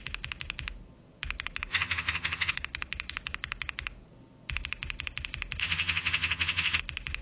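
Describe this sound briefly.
Fast typing on a mechanical keyboard with Darling frankenswitches (Gazzew Bobagum housings with Kailh Pro Burgundy stems).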